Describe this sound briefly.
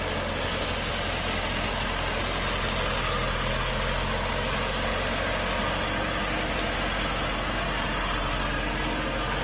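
Diesel engine of a loaded Thaco Forland log truck running steadily as the truck crawls along a rutted dirt track. It grows slightly louder as the truck draws close.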